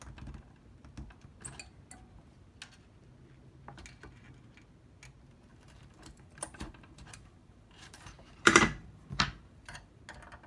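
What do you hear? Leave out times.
Irregular small clicks and taps from a tool and fingers working over the TRS-80 Model 1's circuit board and its socketed chips.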